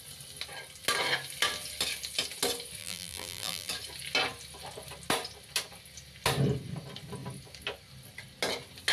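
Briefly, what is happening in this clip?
Chopped garlic frying in hot oil in a steel wok.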